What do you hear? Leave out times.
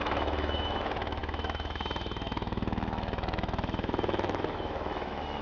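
PZL W-3 Sokol helicopter in flight.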